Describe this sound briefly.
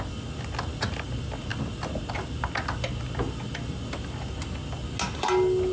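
Light plastic clicks and taps as a new plastic coolant reservoir is handled and slid into its mounting notch.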